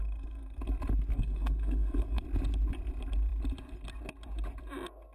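Mountain bike rattling and knocking over a rough dirt forest trail, heard from a handlebar-mounted camera, with heavy wind rumble on the microphone. The noise dies down near the end as the bike slows.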